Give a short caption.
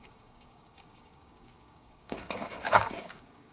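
Plastic toy capsule eggs and their cardboard display box being handled: a few knocks and rustles.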